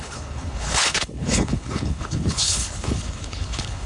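Quick footsteps and fabric rustling over heavy wind rumble on the microphone, with a sharp swish about a second in.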